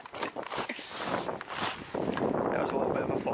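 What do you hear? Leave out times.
Footsteps crunching over beach shingle and loose stones, an uneven run of steps.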